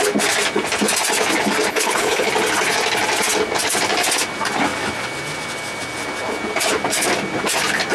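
Hands rubbing and scrubbing shampoo into a cocker spaniel's wet coat make a quiet scratchy sound, and a plastic spray bottle gives a few short hissing spritzes near the end.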